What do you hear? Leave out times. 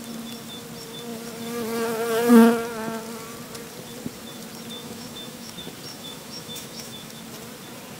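A honeybee's faint wing buzz, working a crocus flower and flying about. It comes in several bouts that swell and fade.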